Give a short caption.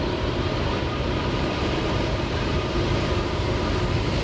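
An approaching train's diesel locomotive, a low rumble with steady tones that grows steadily louder.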